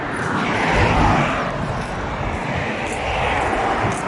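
Road traffic on a roadside highway: the tyre and engine noise of passing cars, swelling about a second in and again near three seconds.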